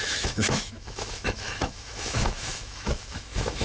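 Bedclothes rustling, with soft irregular knocks and shuffles, as a person tosses and turns in bed and tugs at the covers.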